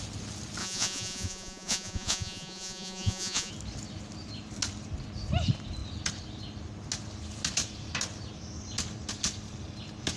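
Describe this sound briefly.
Wooden sticks beating piles of dried bean plants on bare ground, threshing the beans out of their pods.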